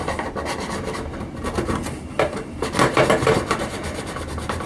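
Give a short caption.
Rapid back-and-forth scrubbing on a toy vehicle's hard plastic body, rubbing off black marks with rubbing alcohol.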